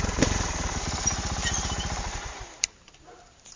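Trials motorcycle's single-cylinder engine running at idle, with a brief blip at the start, then slowing and stopping about two seconds in. A single click follows about half a second later.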